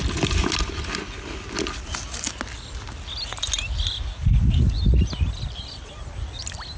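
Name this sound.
outdoor ambience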